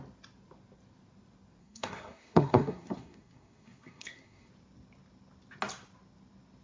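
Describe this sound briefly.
Someone taking a sip of carbonated strawberry cream soda from a metal tankard: small scattered knocks and clinks of the mug being handled, sipping and swallowing.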